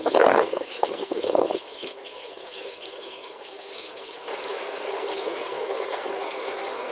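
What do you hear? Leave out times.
Continuous high, rapidly pulsing chirping of crickets.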